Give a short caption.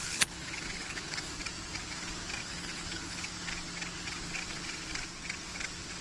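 Baitcasting reel being cranked in a retrieve.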